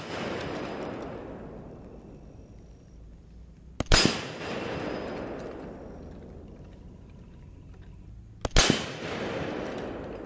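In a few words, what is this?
rifle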